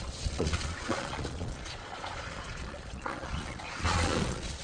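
An African elephant working its trunk in a muddy puddle: wet sloshing and trickling of mud and water, with a louder rush of splatter about four seconds in.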